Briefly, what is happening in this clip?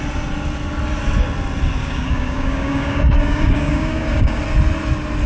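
Wind buffeting the microphone in gusts, over a faint steady hum from the DJI Phantom 3 Professional quadcopter's motors and propellers, drifting slightly in pitch.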